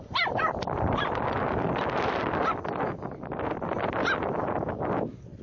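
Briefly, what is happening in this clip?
Chihuahua yelping.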